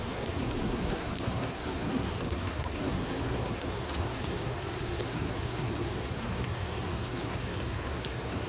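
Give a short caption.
Outdoor ambience of light rain.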